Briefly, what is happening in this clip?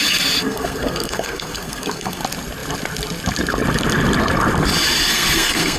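A scuba diver breathing through a regulator underwater.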